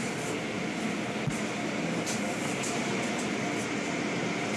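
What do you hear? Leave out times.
Automatic car wash heard from inside the car: a steady rush of water spray and machinery as the cloth brushes work over the car, with brief hissing spurts.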